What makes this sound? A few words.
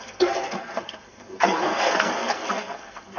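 water splashing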